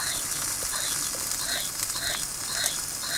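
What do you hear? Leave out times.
Eggs frying in a pan.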